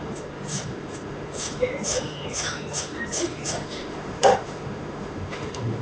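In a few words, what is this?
scissors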